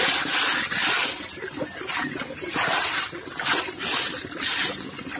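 Handfuls of small snails being scrubbed against wet concrete: their shells rattle, clatter and scrape over the floor with water splashing, in repeated rubbing strokes, the longest one near the start.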